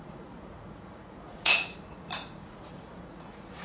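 Two sharp metallic clinks about half a second apart, each with a brief ring, as metal scooter wheel parts knock together during reassembly; a soft rustle follows near the end.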